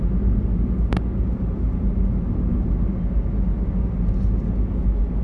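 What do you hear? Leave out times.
Steady low rumble of a moving car's engine and tyres on the road, heard from inside the cabin.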